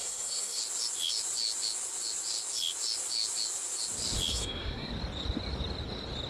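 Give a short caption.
Nature ambience in changing stretches: first a high, shrill insect chorus with regular chirps.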